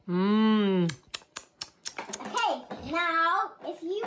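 A quick run of about six sharp taps of chalk on a toy easel's chalkboard, about a second in. They follow a held, pitched voice sound that is the loudest thing heard, and a little voice comes after them.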